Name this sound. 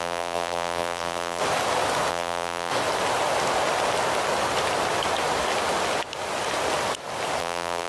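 rain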